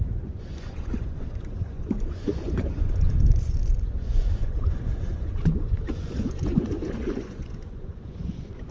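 Wind buffeting the microphone as a steady low rumble, with scattered splashing from a hooked rainbow trout thrashing at the surface close to the bank.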